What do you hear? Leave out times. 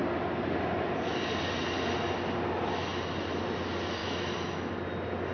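Amtrak P42DC diesel locomotive and its train of bilevel passenger cars rolling past, the wheels squealing on and off in thin high tones.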